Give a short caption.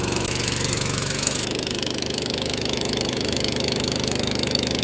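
Small engine of a wooden passenger boat running steadily under way: a low, even hum with fast regular firing pulses.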